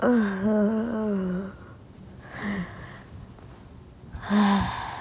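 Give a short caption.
A person's voice making wordless sounds.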